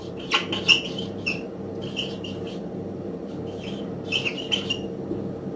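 Dry-erase marker squeaking on a whiteboard in a series of short, high strokes as words are written out by hand.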